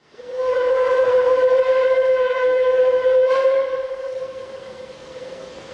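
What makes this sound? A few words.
steam whistle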